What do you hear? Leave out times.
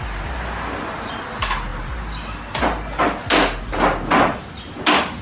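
A low rumble of handling.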